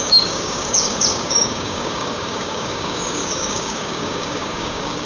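Outdoor ambience: a faint steady background hiss with birds chirping, a cluster of short high chirps in the first second and a half and a few more about three seconds in.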